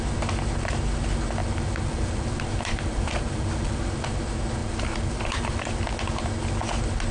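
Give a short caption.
Plastic Rubik's Cube being turned by hand in a solve: irregular clicks and clacks as the layers are twisted.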